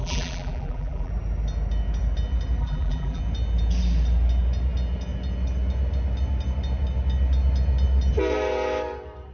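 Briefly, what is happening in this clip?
Diesel freight locomotive's air horn sounding the grade-crossing signal, long, long, short, long, each blast a chord of several tones, over a steady low rumble.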